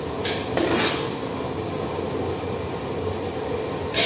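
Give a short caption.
A metal spoon scraping and clinking against the rim and inside of a large aluminium cooking pot as cooked rice is scooped and spread over the biryani masala.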